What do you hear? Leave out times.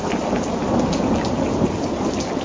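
Heavy rain falling steadily with thunder rumbling, the level swelling and easing, and many small sharp drop ticks throughout.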